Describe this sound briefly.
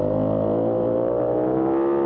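Ducati V-twin sportbike engine at full track pace, its revs rising and falling repeatedly through the corners.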